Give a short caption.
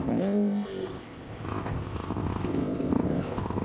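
Dirt bike engine heard from the rider's helmet camera, its pitch rising and falling again and again as the throttle opens and closes and gears change, over a constant noisy rush.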